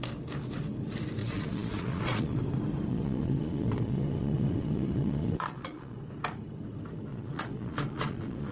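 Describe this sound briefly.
Utility knife blade slicing through cardboard: an irregular run of scratchy clicks and crackles, with a couple of brief pauses, over a steady low hum.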